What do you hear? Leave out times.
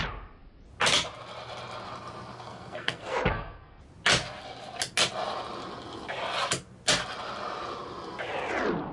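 Fingerboard wheels rolling on a wooden desktop, with repeated sharp clacks as the board's tail pops and the board lands during flatground tricks.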